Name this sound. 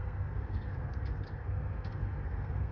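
background noise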